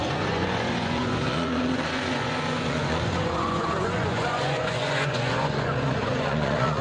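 A field of race cars running laps on a dirt oval, many engines overlapping and rising and falling in pitch as they pass.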